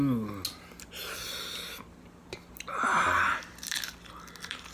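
A man chewing a handful of rice and goat meat eaten by hand, with wet mouth clicks and lip smacks. A short falling hum opens it, and two breathy hisses follow, the second louder, about two and a half seconds in.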